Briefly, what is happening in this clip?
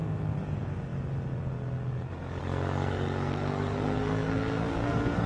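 2018 KTM 790 Duke's parallel-twin engine through its stock exhaust, pulling hard under acceleration: the pitch climbs.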